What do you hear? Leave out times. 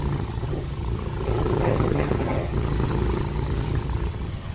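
Domestic cat purring softly and steadily, close by.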